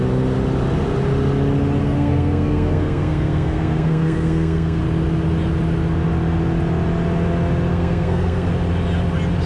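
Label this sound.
car engine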